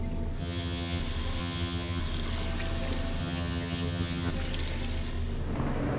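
Restroom sink tap running briefly, a steady hiss of water from about half a second in that stops about two seconds later.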